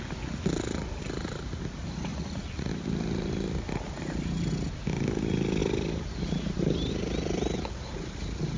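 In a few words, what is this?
cat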